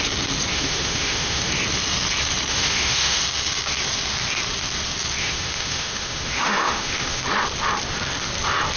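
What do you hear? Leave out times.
Wood campfire crackling and hissing, with sharper pops now and then.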